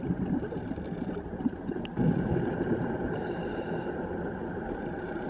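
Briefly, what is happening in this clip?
Underwater sound of a scuba diver breathing through a regulator.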